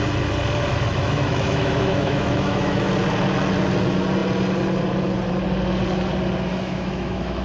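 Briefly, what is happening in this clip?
A light helicopter flying overhead, its rotor and engine running steadily.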